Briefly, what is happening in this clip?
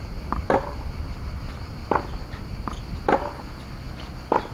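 Tennis balls struck by rackets in a steady baseline rally on a hard court.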